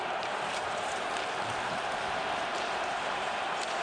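Steady crowd noise from a packed outdoor hockey stadium, with a few faint clicks from the play on the ice.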